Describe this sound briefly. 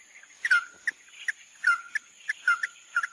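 Crakes (tikusan mata merah, male and female) calling.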